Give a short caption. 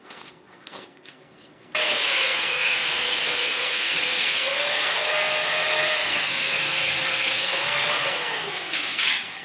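Electric angle grinder cutting stainless steel railing tube.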